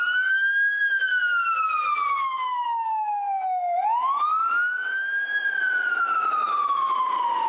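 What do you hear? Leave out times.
Emergency vehicle siren sounding a slow wail: a quick rise in pitch.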